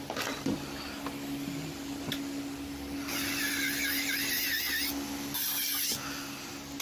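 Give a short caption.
Electric nail drill running with a steady hum.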